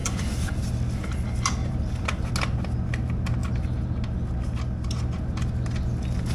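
Scattered light clicks and taps of motorcycle exhaust parts being handled as the stock muffler is pulled off the mid pipe, the loudest about one and a half seconds in, over a steady low hum.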